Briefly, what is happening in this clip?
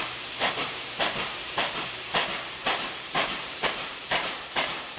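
A 38 class Pacific steam locomotive getting under way.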